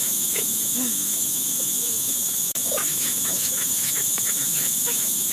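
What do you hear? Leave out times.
Steady high insect buzzing, like cicadas, with short squeaky animal calls scattered through it.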